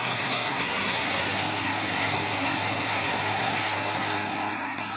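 Sonalika DI 745 tractor's diesel engine pulling hard under load, hauling a trolley full of soil up a steep sandy slope in a low gear. Its steady note rises a little in the first second or so and eases slightly near the end.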